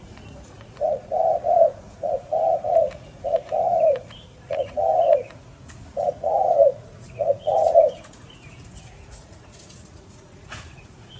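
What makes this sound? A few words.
dove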